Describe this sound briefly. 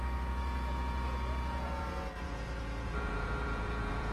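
A fire engine's engine and pump running with a steady drone while feeding the hose line.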